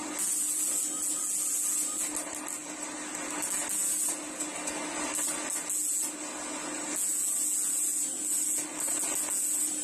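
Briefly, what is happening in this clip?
TIG welding arc from a Caldweld TIG 250 GP welder, hissing and buzzing as a bead is run on steel plate, over a steady hum.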